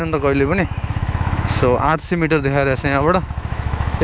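A man talking over a Honda motorcycle engine running steadily at low road speed, with a short pause in the voice about a second in.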